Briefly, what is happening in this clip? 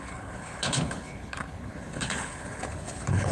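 Skateboard wheels rolling on concrete, with sharp clacks of boards popping and landing at intervals.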